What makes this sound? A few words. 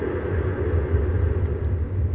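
drone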